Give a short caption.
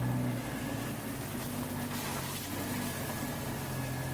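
Jeep Wrangler TJ engine running at low trail speed while its tyres push through standing floodwater and mud, with a steady splashing and swishing of water.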